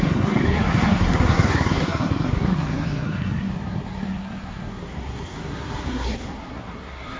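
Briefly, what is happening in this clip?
Road traffic passing along a city street, with one motor vehicle driving past close by.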